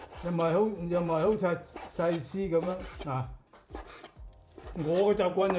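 A cleaver slicing raw chicken thigh into strips on a wooden cutting board, the blade scraping and tapping the board. A man speaks Cantonese between and over the cuts.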